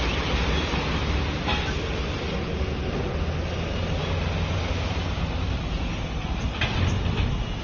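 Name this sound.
dump truck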